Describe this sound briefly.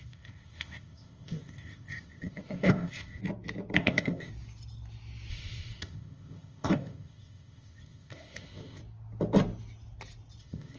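Small metal parts and a hand tool being handled on a workbench: scattered clicks and clinks.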